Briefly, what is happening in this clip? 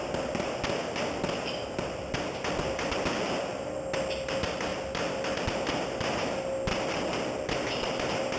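Rapid 9mm pistol gunfire from several IPSC stage runs mixed together, so the shots overlap into a dense, continuous volley echoing in a concrete indoor range.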